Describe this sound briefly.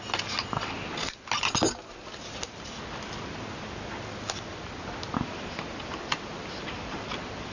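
Hands working paper and tape: scattered rustles of tape being laid and pressed down, with sharp snips of scissors cutting the tape strips.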